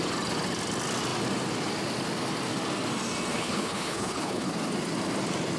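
A group of vintage Puch two-stroke motorcycles running together, several riding off at low speed, their engines blending into one steady, loud din.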